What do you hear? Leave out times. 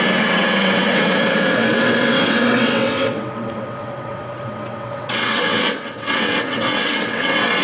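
Wood lathe running while a hand-held turning tool cuts a small spinning wooden finial.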